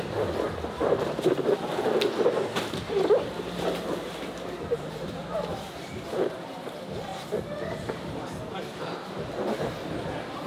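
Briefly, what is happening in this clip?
Grappling on gym mats: irregular scuffling and occasional thuds of bodies on the padding, over background voices and a steady low hum.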